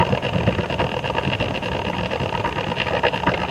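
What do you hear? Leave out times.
Electric stand mixer running steadily on low speed, beating the fudge icing as the warm butter and water are mixed into the powdered sugar and cocoa.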